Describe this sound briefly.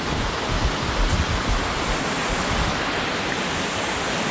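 Wind blowing across the microphone: a steady rushing hiss.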